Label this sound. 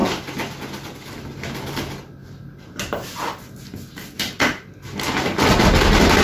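plastic bag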